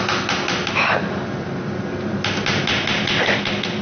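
Two runs of quick, even clicks, about five a second, one in the first second and another from about two and a half seconds in, with a short breath between them and another near the end of the second run.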